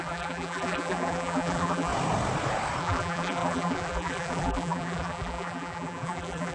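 Car traffic rushing past on the roadway alongside, a steady noise of tyres and engines that swells a little about a second in as cars go by, with wind on the microphone.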